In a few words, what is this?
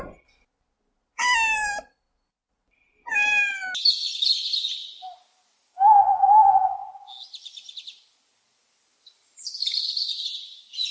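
cat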